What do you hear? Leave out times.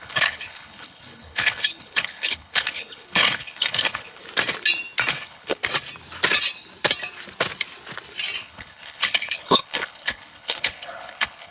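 A long run of sharp knocks and snaps.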